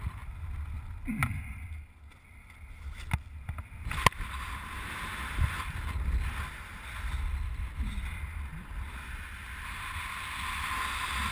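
Airflow buffeting the microphone of a skydiver's head-mounted camera under an open parachute canopy: a low rumble with a hiss that grows steadier in the second half. A few sharp clicks sound in the first half.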